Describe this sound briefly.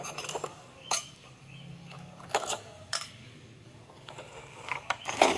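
Shards of broken glass from a wall clock's cover clinking as they are picked out and dropped onto a plastic sheet: a few separate sharp clinks.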